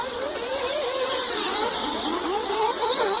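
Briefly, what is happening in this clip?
Several 1/8-scale nitro RC buggy engines racing together, their high-pitched whines overlapping and constantly rising and falling as the cars throttle up on the straights and back off into the corners.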